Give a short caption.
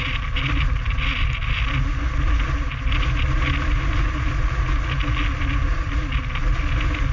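Strong mountain wind buffeting the camera's microphone.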